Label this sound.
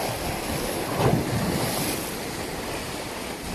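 ocean waves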